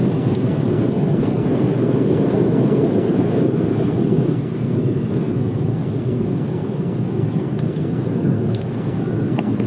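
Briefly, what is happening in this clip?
Automatic car wash machinery heard from inside the car.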